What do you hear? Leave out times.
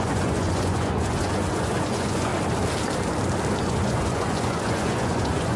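A steady hiss like falling rain, with scattered faint ticks, holding level throughout.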